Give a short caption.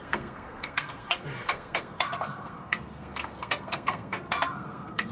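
Socket wrench working loose rusted rear brake bolts.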